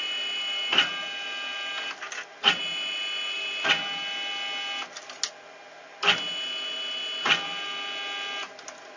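Manual roller tube bender forming a steel tube. There are repeated sharp clicks, and steady whining stretches of two or three seconds, several of them starting at a click, with short breaks between.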